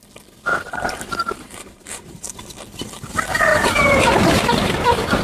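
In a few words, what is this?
chicken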